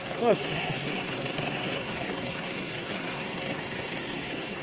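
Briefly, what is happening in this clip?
Busy street ambience: vehicle engines idling under the chatter of a crowd.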